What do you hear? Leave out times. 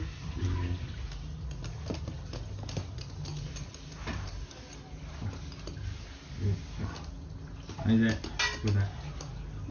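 Scattered clicks and taps of a toy poodle's claws on a hard floor as it scrabbles around plush toys, with a few louder knocks.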